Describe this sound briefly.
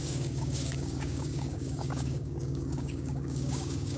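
Guinea pigs chewing and crunching fruit and vegetables.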